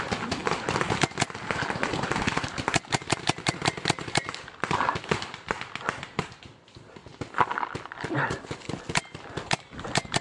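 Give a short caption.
Paintball markers firing in a skirmish: a dense, irregular stream of sharp pops, some close and loud, others fainter.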